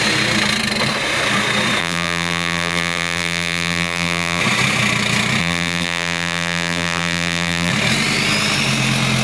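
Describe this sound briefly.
Off-road vehicle engine running steadily at low revs.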